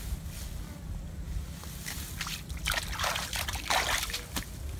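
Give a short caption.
Hands rubbing and scraping the charred skin and burnt straw off a straw-roasted fish in a wicker basket.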